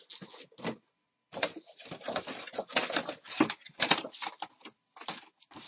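Plastic packaging of a boxed mini helmet being handled: irregular crinkling, clicking and knocking of plastic, with a short pause about a second in.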